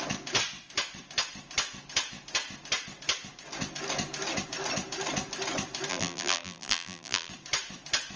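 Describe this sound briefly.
3 1/2 HP Gould Shapley & Muir hit-and-miss gas engine running: a fast, even clatter of sharp clicks.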